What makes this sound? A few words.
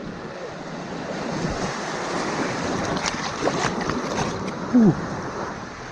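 river water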